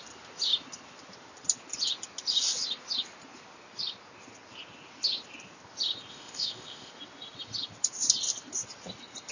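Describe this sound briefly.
Enamelled copper magnet wire, a bundle of parallel strands, squeaking and scraping in quick, irregular strokes as it is pushed by hand into the slots of an electric motor stator.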